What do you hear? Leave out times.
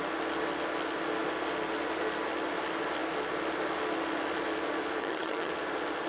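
Tractor engine running steadily under way at road speed, heard from on board, the pitch and level holding even throughout.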